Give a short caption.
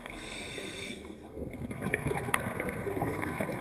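A scuba diver breathing through a regulator underwater.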